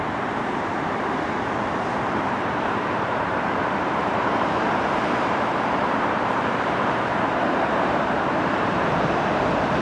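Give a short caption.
Tyne and Wear Metro Metrocar (Class 994) approaching and running into the station, its steady wheel-on-rail and traction noise growing gradually louder as it nears.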